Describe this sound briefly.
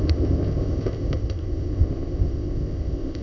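Wind rushing over an action camera's microphone and tyre rumble from a bicycle riding on a paved street.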